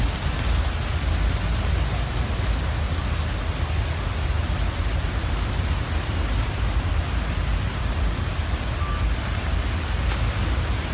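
An insect chirping in short high trills, repeating about once a second, over a low rumble, with a single sharp knock just after the start. The sound stops abruptly near the end.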